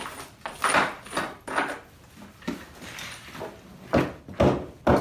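Hammer blows knocking cement render off the stone wall of a fireplace: about six sharp, irregular clinking strikes, the three loudest coming close together near the end.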